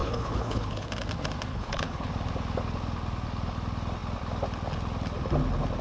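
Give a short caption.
Adventure motorcycle engine running at low speed on a gravel track.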